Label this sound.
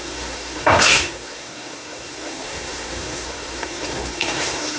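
stirring pot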